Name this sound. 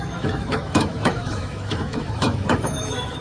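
hand tools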